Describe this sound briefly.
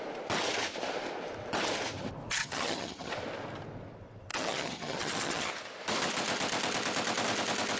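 Gunfire.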